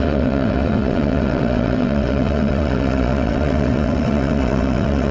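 Steady rush of airflow and jet engine noise picked up by a camera on board a jet in flight, with a constant low hum and no change in pitch.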